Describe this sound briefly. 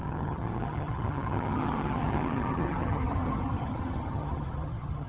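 City street traffic: several vehicles pass one after another, each rising and fading with a low engine rumble.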